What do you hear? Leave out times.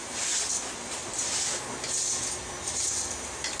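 Corded electric hair clippers with a one-inch guard running with a steady hum, cutting through hair on top of the head in about a dozen short, repeated strokes that each add a brief rasping hiss.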